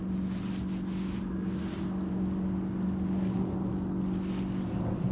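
A bass boat's motor humming steadily at one low pitch, with wind noise on the microphone and a few brief hissing gusts in the first half.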